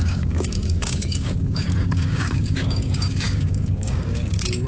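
Metal climbing gear on a harness rack clinking, carabiners and cams knocking together in quick, irregular clicks, over a steady low rumble.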